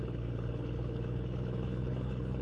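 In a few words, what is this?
engine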